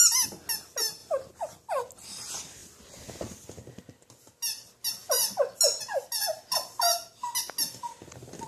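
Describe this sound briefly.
A squeaker toy squeaked over and over in quick flurries as a dog chews it.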